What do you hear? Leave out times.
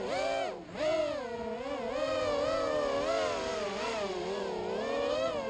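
Racing quadcopter's electric motors and propellers whining, the pitch rising and falling rapidly as the throttle changes through the turns.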